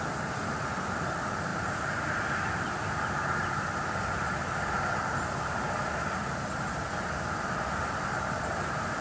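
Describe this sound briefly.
Steady low outdoor rumble with a constant hiss above it, unbroken, with no distinct calls or knocks standing out.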